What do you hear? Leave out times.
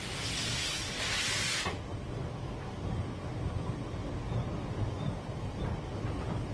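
C11 steam locomotive heard from its cab under way.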